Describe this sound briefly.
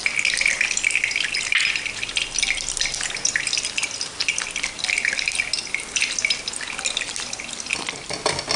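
Lemon halves twisted and squeezed on a wooden reamer, with a wet, crackly squelch of pulp and juice splashing and dripping through a metal mesh strainer into a glass measuring jug.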